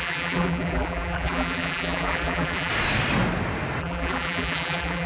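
Automatic L-bar shrink-film sealer cycling, with a sharp hiss of released air each time its pneumatic cylinders work the sealing frame. The hisses come about five times, each opening with a click, over a steady low machine hum.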